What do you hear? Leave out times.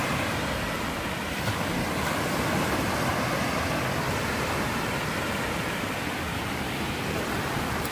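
Steady rushing noise of small waves breaking on a lake shore.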